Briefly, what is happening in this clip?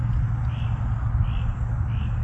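Outdoor background of a steady low hum and hiss.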